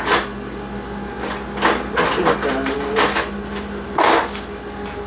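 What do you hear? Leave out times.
Kitchen clatter: scattered knocks and clinks of pots, a pan lid and utensils being handled on a gas stove, over a low steady hum.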